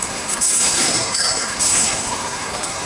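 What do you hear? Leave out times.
Automatic stainless-steel tube cutting machine running through repeated cutting cycles.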